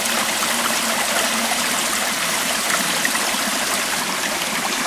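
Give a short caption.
Small woodland stream running, a steady rush and trickle of water.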